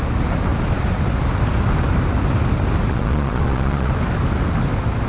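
A car driving along at a steady speed: continuous low engine and tyre rumble with some wind noise.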